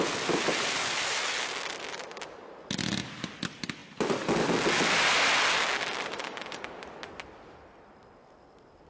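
Piromax PXC306 90-shot firework compound battery firing: rapid sharp pops from shots launching and bursting, with dense crackling that swells loudly at the start and again about halfway through, then fades away toward the end.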